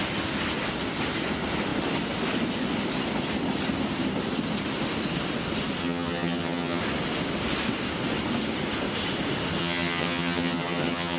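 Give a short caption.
Train running past on the track, a loud steady rumble of wheels on rails.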